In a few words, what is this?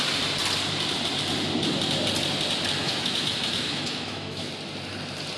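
airsoft gun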